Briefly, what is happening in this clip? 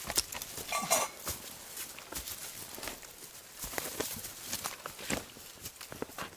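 Footsteps of hikers under heavy backpacks on a rough forest trail: irregular boot crunches and snaps on twigs, roots and leaf litter, with rustling of packs and brush. A few short pitched sounds come through now and then.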